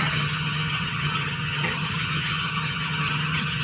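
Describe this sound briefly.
Steady low mechanical hum with hiss from running workshop machinery.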